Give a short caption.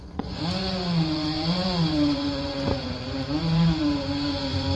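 Chainsaw cutting, its engine pitch rising and falling with throttle and load.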